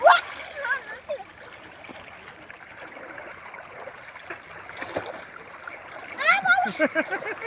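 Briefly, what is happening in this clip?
Water splashing as people bathe and play in a flowing river, over the steady rush of the current, with a few brief shouts and cries.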